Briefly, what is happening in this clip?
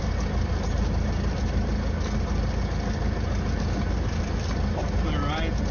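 Cessna 172's piston engine and propeller at low power, a steady drone heard inside the cabin while the plane slows and taxis off the runway. Faint voices come through briefly a few times.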